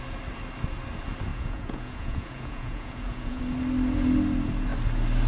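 Hot air rework gun blowing a steady rush of air onto a phone motherboard, with a low rumble that grows louder from about three and a half seconds in. A few steady tones join in during the second half.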